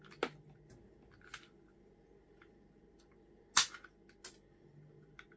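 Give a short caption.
Sharp, loud snaps of a hand tool at work.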